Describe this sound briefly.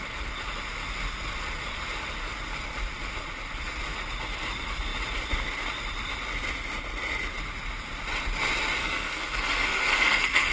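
A steady rushing noise of wind on the microphone and a snowkite board running over ice.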